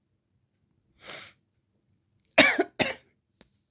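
A person coughing twice in quick succession past the middle, after a short breath about a second in, followed by a faint click.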